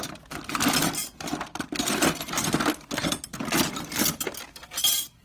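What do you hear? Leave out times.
Metal sockets and wrenches clinking and clattering against each other as a hand rummages through a toolbox tray. A short burst comes first.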